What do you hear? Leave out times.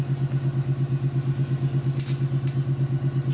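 Marinated chicken pieces deep-frying in hot oil in a kadai.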